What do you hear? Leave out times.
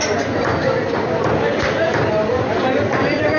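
Heavy butcher's cleaver chopping through goat meat and bone on a wooden block.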